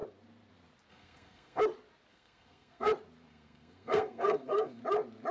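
A caged dog barking: single barks spaced a second or more apart, then a quicker run of about six barks near the end.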